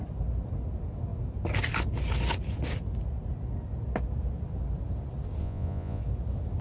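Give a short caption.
Potting soil being handled with a gloved hand.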